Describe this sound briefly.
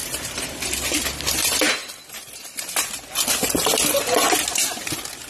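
Steel plate armor clanking as armored fighters close in, with scattered metal knocks and strikes on armor and shield.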